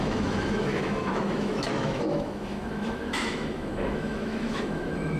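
Sliding doors of a machine-room-less traction lift closing, ending in two sharp clunks, after which the car starts travelling with a few fainter clicks, over a steady station rumble.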